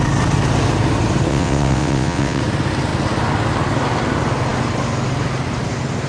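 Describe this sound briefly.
Steady low hum of a motor vehicle engine running, slowly fading.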